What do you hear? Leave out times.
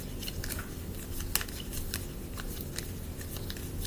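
Low steady room hum with many small, irregular clicks and ticks scattered through it, and no speech.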